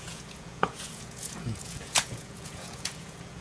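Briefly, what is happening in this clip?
Knife and gloved hands working a raw duck carcass on a plastic cutting board.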